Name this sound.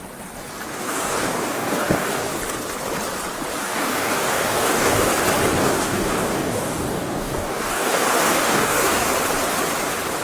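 waves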